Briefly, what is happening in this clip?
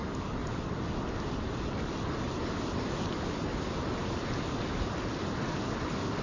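Ocean surf washing onto the beach, with wind buffeting the microphone: a steady rushing noise in which no single wave stands out.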